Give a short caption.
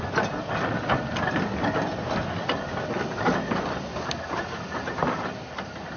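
Small narrow-gauge steam saddle-tank locomotive passing at low speed, with a run of irregular clicks and knocks from its wheels over the rail joints.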